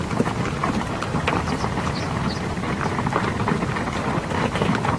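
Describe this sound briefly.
Hooves of a herd of wild horses walking over sandy, gravelly desert ground: many irregular soft crunches and ticks from overlapping steps, over a steady low rumble.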